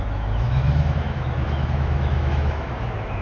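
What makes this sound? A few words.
diesel locomotive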